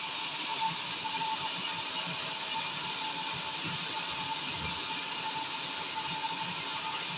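Large band saw ripping a thick timber: a steady hiss of the blade cutting through the wood, with a steady high whine.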